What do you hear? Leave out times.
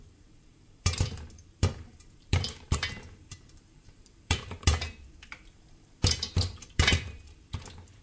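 Popcorn popping in a covered stainless-steel pot with a glass lid.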